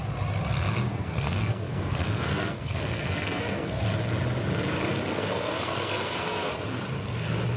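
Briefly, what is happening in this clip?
Several demolition derby cars running at once, engines revving up and down, with a few sharp crashes of car bodies hitting each other.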